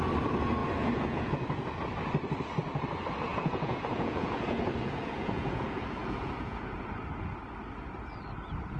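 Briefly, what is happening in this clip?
Electric-locomotive-hauled passenger train passing close at speed, its wheels clattering over the rail joints with a dense rumble and rush.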